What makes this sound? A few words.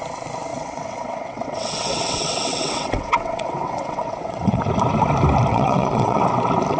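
scuba regulator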